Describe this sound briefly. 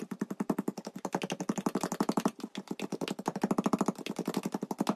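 Wire potato masher pounding boiled potatoes with butter and cream in a stainless steel saucepan: a few separate strokes.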